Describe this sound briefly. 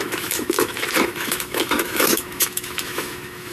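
Scissors snipping and slicing through clear packing tape on a cardboard box, with the tape tearing and the cardboard crackling and rustling as the box is worked open. Irregular snips and crackles come in clusters.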